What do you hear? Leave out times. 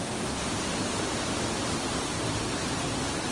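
Loud, steady rush of flowing water that does not change.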